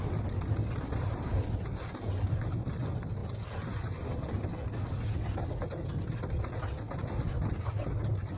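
Double-shaft shredder running under load, its cutters grinding and crunching through scrap metal and plastic: a steady low drone with frequent cracks and snaps throughout.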